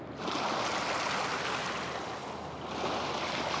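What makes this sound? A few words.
waves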